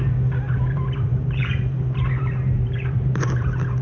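A pet green-cheeked conure, right at the microphone, gives short scratchy chirps several times, with a sharp click about three and a half seconds in. A steady low hum runs underneath.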